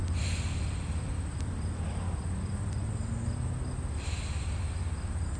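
A man breathing slowly and deeply: one long breath about half a second in and another about four seconds later, over a steady low rumble.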